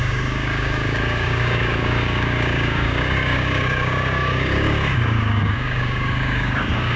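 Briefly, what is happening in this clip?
Suzuki KingQuad 750 ATV's single-cylinder engine running as it is ridden along a dirt trail, with a couple of sharp knocks from the machine over bumps.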